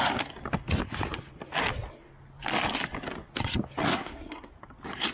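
Paper grocery bags crinkling and scraping as they are lifted and set down on a concrete step, in a run of short, irregular bursts.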